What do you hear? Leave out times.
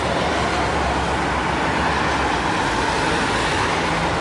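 Busy city street traffic: engines running in slow-moving traffic over a steady wash of road noise.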